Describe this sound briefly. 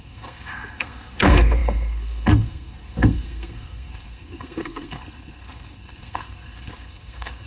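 Footsteps on a leaf-littered forest path under the steady chirring of crickets.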